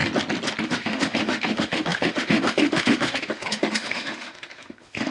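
Soylent powder and water being shaken vigorously in a plastic orange juice jug to mix them: rapid sloshing and rattling strokes that stop about a second before the end, followed by one short last shake.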